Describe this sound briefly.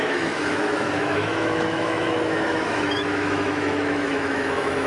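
Yellow wheel loader's engine running, heard from inside its cab, its pitch shifting a few times as the machine works.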